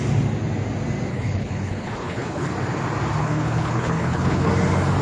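Street traffic noise with a steady low engine hum, growing a little louder toward the end.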